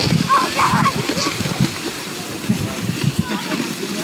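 Voices from a group of people sledding together, short calls and cries heard over outdoor noise, with a few brief bursts in the first second and more near the end.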